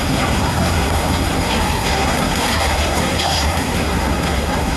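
Steady low rumble of busy market background noise, with a few light clinks; the clearest is about three and a half seconds in.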